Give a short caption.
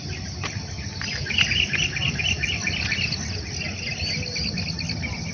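A steady high chorus of insects trilling, with birds chirping in short bursts over it.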